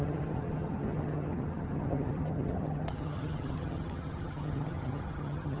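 Road and engine noise inside a moving car's cabin at expressway speed: a steady low rumble, with one light click about three seconds in.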